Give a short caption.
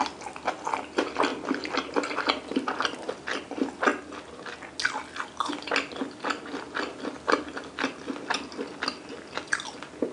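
Close chewing and biting sounds of a person eating kimchi stir-fry and rice: a dense run of small clicks and crunches.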